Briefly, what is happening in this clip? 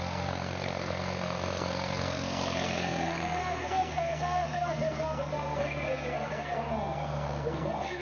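Preet 6049 tractor's diesel engine running hard and steadily under heavy load as it drags a disc harrow through soil.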